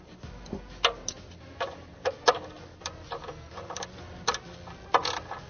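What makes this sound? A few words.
ratchet wrench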